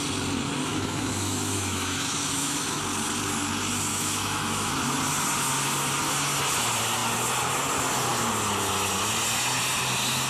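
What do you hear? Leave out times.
Pulling tractor's engine at full throttle dragging a weight-transfer sled down a dirt track, a loud, steady, high-revving note.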